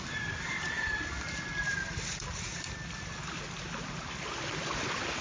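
Steady outdoor background of flowing water, with a faint, long, high call in the first half and two sharp clicks about half a second apart near the middle.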